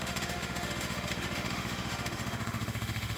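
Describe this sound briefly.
Ursus C-330M tractor's two-cylinder diesel engine running steadily under load while pulling a field cultivator through the soil.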